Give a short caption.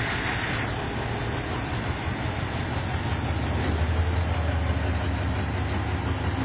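Cat 988K wheel loader's diesel engine running under load while the raised bucket of rock is tilted over a dump truck.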